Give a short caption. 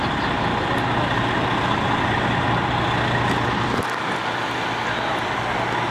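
Fire truck engine running steadily, a continuous drone with a steady hum.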